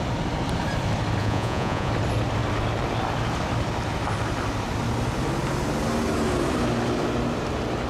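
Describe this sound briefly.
Fire engines driving past, their diesel engines running under a haze of road and traffic noise.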